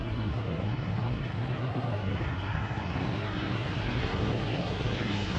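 Jet aircraft engine noise, a loud, steady rumble with no clear pitch, and a brighter hiss building from about three seconds in as the jet comes closer.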